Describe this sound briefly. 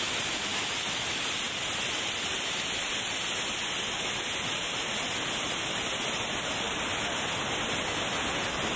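Waterfall cascading over rock: a loud, steady rush of falling water.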